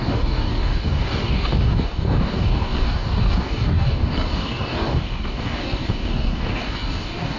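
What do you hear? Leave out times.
Wind buffeting a handlebar-mounted action camera's microphone over the rumble of mountain bike tyres rolling fast on a dirt trail, with knocks and rattles from the bike over bumps.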